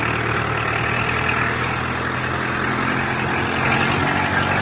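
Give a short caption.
Kubota MU4501 tractor's four-cylinder diesel engine running steadily while it pulls a fully loaded trailer through mud.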